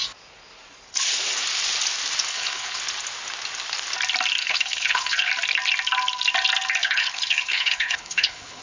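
Chopped aromatics deep-frying in a wok of hot oil: a steady sizzle that grows denser and crackly in the middle as a wire skimmer stirs and scoops through the oil, with a few sharp knocks near the end.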